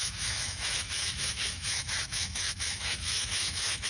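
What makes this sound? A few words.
scrub brush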